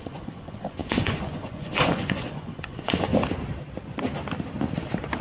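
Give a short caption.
Pen writing on paper: short, scattered scratching strokes.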